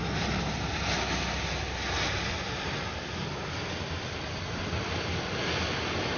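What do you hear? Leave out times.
Bombardier Dash 8 Q400's two turboprop engines running at high power on the runway.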